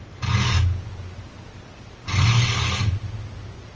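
Two scraping rubs, wood on wood, as the wooden hull of a Caledonia Yawl shifts against its wooden cradle while being turned: a short one about half a second in and a longer one a little past the halfway point.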